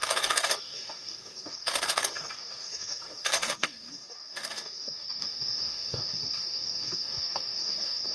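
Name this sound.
insects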